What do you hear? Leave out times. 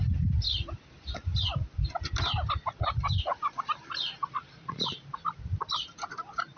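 Female chukar partridge calling: runs of rapid clucking notes mixed with short, falling high chirps, repeated throughout, faint.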